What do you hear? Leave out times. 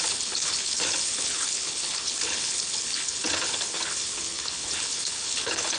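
Minced garlic sizzling in hot olive oil in a frying pan, with the irregular scrapes and taps of a spatula stirring it against the pan.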